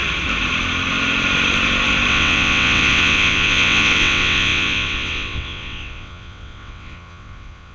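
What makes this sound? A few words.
motorcycle engine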